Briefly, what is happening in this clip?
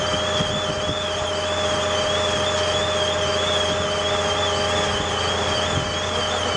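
Pile-driving rig running with a steady engine hum.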